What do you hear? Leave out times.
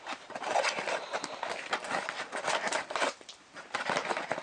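Cardboard toy box and its plastic packaging being handled on a wooden table. Scattered taps and knocks come first.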